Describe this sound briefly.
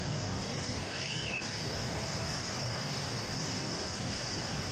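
Steady high-pitched drone of insects.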